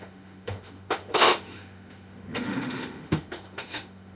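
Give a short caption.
Tools and parts being handled: a run of knocks and clicks with some scraping.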